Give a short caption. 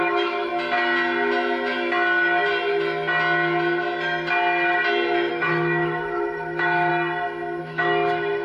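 Church bells ringing a long, continuous peal from the village bell tower.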